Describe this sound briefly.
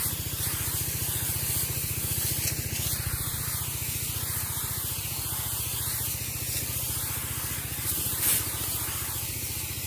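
High-pressure herbicide spray from a hose nozzle hissing steadily, with a low steady hum underneath.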